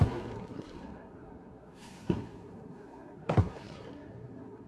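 Fireworks bursting in the night sky: four sharp bangs a second or more apart, each trailing off in a crackling hiss. The first and third bangs are the loudest.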